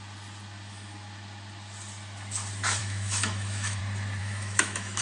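Homemade egg incubator running with a steady low electrical hum. In the second half, a few sharp clicks and knocks from its door or egg trays being handled.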